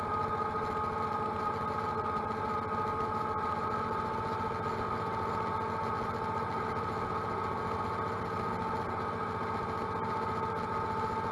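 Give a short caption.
Green loader tractor's engine running steadily while cutting tall grass, a constant engine note with a steady whine over it.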